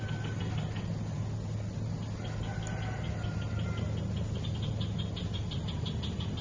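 Insects chirping: a steady high-pitched whine together with a rapid pulsing chirp of about five pulses a second that grows louder near the end, over a low steady hum.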